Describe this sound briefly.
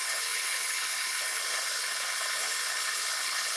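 Mini metal lathe running at a steady speed, its chuck spinning while the turning tool cuts a small metal workpiece: a loud, even whine of motor and gearing with no change in pitch.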